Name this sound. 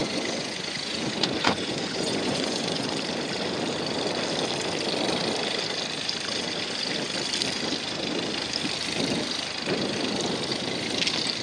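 boat motor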